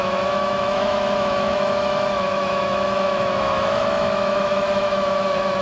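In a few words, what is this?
drone motors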